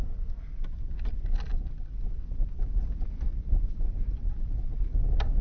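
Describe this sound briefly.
Wind buffeting the microphone, a steady low rumble throughout, with a few light clicks of fence wire being worked with pliers.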